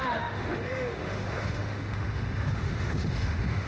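Steady wind noise on the microphone and water washing along a sailing yacht's hull. A person gives a short rising-and-falling exclamation right at the start, and a fainter one comes about a second in.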